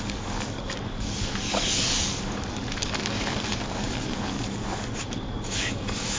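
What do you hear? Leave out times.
Hands squeezing and crumbling handfuls of reformed gym chalk into powder: dry, soft crunching and hissing.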